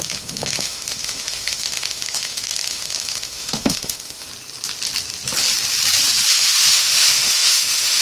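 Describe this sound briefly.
Spicy fried rice sizzling in a nonstick frying pan on a portable gas burner as it is stirred with a spatula.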